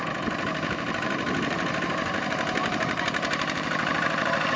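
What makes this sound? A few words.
tractor engine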